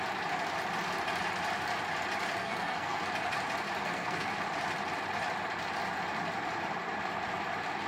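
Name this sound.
background noise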